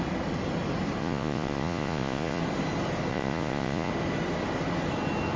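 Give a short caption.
Roadtec RX-608 cold planer's diesel engine running loud and steady.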